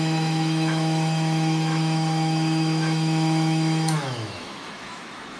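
Spindle motor of a small desktop PCB milling machine running with a steady hum and a faint tick about once a second, then switched off about three and a half seconds in and winding down to a stop within half a second.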